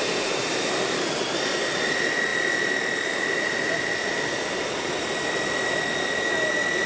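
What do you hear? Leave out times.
Hydraulic pump and motors of a radio-controlled model Volvo wheel loader whining as it raises its boom and tips its bucket.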